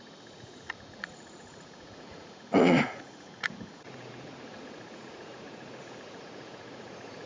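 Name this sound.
pouring water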